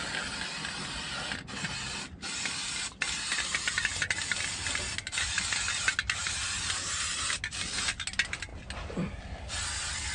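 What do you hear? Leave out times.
Aerosol can of Fluid Film rust inhibitor spraying under a truck.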